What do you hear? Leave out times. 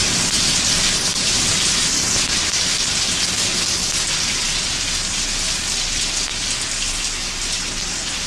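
Thunderstorm field recording played from a 1956 vinyl record: steady rain hiss with scattered sharp drip ticks.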